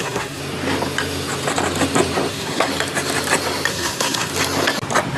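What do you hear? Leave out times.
Hand tools scratching and rubbing along pine boards while marking out, with frequent small clicks and light knocks as the boards and tools are handled, over a steady low hum.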